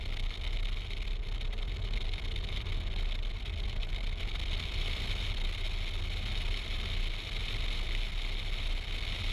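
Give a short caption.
Car driving at speed around a race track, heard through a camera mounted on the outside of the car. A steady, loud rush of wind on the microphone sits over the engine and tyre noise.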